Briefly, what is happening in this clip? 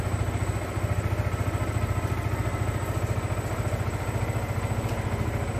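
A 2014 Yamaha YZF-R125's 125 cc single-cylinder four-stroke engine idling steadily and smoothly.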